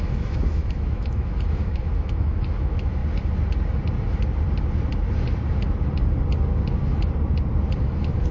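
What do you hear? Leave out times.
Steady low rumble of road and wind noise inside a car's cabin while it drives along a highway.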